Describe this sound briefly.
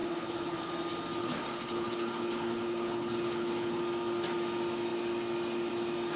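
Steady hum and whine of an aluminium bar induction heating line running: several steady tones over general machinery noise, with a few short clacks along the way.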